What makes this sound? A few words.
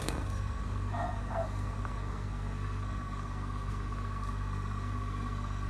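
chainsaw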